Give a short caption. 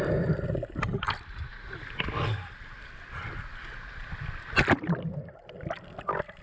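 Muffled water noise picked up by a camera in the sea, half submerged and underwater: sloshing and gurgling with irregular low thumps and many sharp clicks and knocks, over a faint steady hum.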